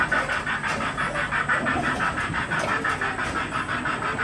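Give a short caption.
Carousel running.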